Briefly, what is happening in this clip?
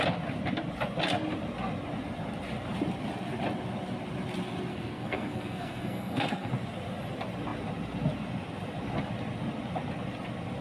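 JCB 3DX backhoe loader's diesel engine running steadily while working.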